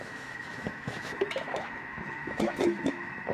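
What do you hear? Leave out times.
Kitchen tap running, a steady rush with a faint thin whistle, with a few knocks and rustles of kitchen handling over it.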